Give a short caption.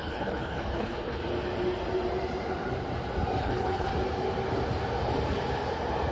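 Tokyo Waterfront Area Rapid Transit 70-000 series electric train pulling out of the station. Its motor whine rises slowly in pitch as it gathers speed, over a steady rumble of wheels on the rails that grows a little louder.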